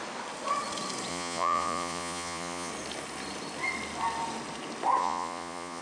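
A dog barking, about five short barks at uneven intervals, over a steady background hiss.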